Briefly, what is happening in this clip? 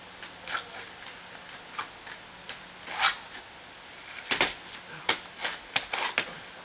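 Sneakers and hands tapping and scuffing on a wooden board during breakdance footwork.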